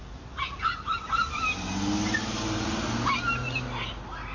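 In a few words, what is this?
car horn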